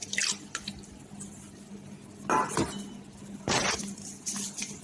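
Metal kitchen utensils clinking against a stainless steel mixing bowl: a few light taps, then three sharper clinks about two and a half to four seconds in.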